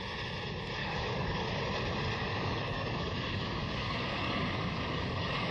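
Jet engines of a U.S. Air Force C-17 four-engine transport flying low on landing approach: a loud, steady rush of jet noise.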